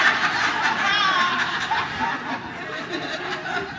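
Congregation laughing at a joke, loudest at first and dying down after about two seconds.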